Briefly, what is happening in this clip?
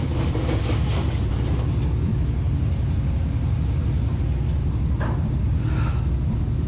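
Vehicle engine and road noise: a steady low rumble, with a few short rattles and knocks scattered through it.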